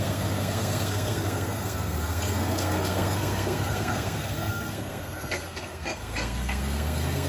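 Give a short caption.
Komatsu D85EX crawler dozer's six-cylinder diesel engine running hard while pushing soil and rock.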